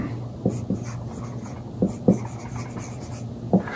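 Dry-erase marker writing on a whiteboard: a few faint, short strokes spaced unevenly as words are written out.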